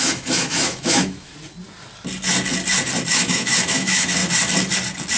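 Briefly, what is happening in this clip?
A hand brush scrubbing along a rough-sawn wooden roof beam in rapid back-and-forth strokes.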